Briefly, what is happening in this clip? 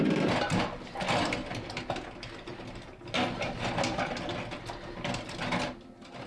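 Water pouring and splashing into a plastic dish basin in a stainless steel sink, with scattered clinks and knocks of dishes being washed.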